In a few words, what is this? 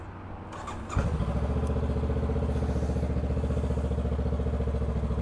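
motorcycle engine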